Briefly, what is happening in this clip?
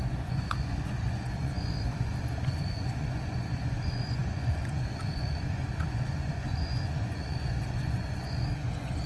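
Goldendoodle puppy chewing a raw chicken head, with a few sharp crunches of bone.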